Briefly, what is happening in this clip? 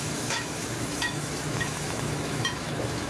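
A lamb chop sizzling in hot butter in a sauté pan as it is spoon-basted: a steady sizzle with scattered small ticks.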